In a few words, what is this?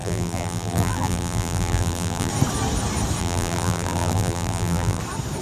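crowd voices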